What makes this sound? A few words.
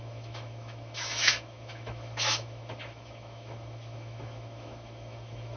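paper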